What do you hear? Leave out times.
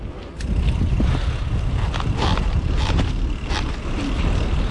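Wind buffeting the microphone on a fast downhill bicycle ride, with the bike clicking and rattling over the road.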